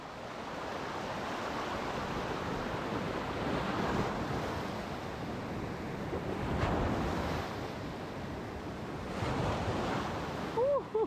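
Sea surf breaking and washing on the shore, swelling every few seconds, with wind buffeting the microphone. A voice calls out briefly near the end.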